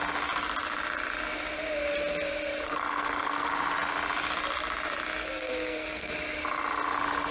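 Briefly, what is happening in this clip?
Electric hand mixer running steadily, its beaters churning chocolate cake batter in a ceramic bowl.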